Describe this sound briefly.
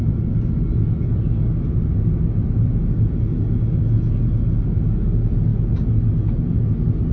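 Steady low rumble of an Airbus A380's engines and rushing air, heard inside the passenger cabin during the climb after takeoff.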